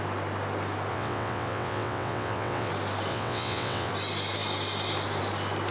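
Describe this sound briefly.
Gloved hands rubbing oily marinade over a whole raw chicken in a glass bowl.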